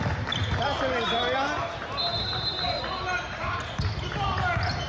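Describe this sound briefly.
A basketball being dribbled on a hardwood gym floor, with sneakers squeaking as players run and cut, under indistinct chatter from people in the gym.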